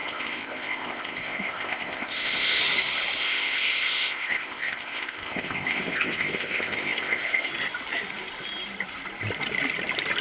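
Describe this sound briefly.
Scuba diver breathing through a regulator underwater.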